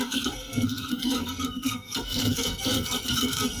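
A wire whisk stirring a thin milk and egg-yolk pudding mixture in a metal saucepan, the wires scraping and clinking lightly and repeatedly against the pan.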